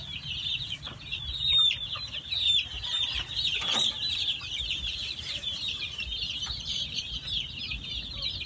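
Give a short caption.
A flock of young chicks peeping without a break, a dense chorus of high cheeps.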